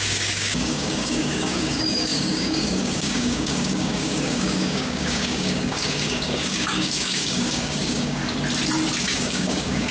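Single-lever basin tap running into a ceramic sink: the water gushes loudly for about a second after it is opened, then runs more quietly with scattered splashes.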